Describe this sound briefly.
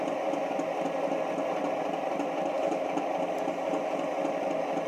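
A Heljan O gauge Class 37 model's DCC sound decoder playing a recorded English Electric diesel engine idling steadily through the model's large loudspeaker.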